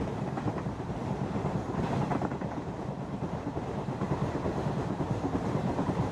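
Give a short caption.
WDM-3A diesel locomotive approaching at speed with its engine throbbing.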